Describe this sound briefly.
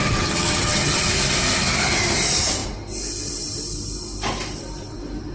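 Hydraulic lift power unit hissing steadily.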